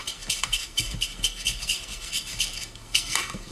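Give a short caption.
Rapid, irregular clicking and clattering of small hard objects, over a low steady hum.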